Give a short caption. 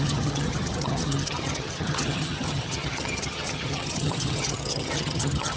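Road bicycle rolling along asphalt: continuous tyre and road rumble with a faint steady hum and scattered light clicks.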